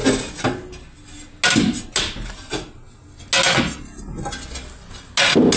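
Three loud clattering knocks of hard objects, about two seconds apart, with quieter handling noise between them.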